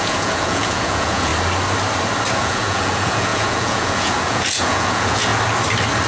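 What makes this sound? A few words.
motor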